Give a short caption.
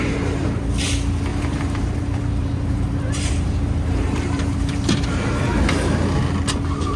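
Fishing boat's engine running steadily with a low hum.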